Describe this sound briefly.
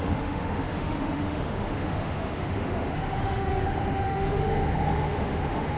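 Electric metro train running on an elevated track, heard from inside the car: a steady rolling rumble with a motor whine that rises in pitch as the train gathers speed.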